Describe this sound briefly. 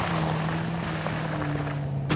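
Aston Martin DBX's twin-turbo V8 running at low revs on a dirt track, its pitch easing down slightly.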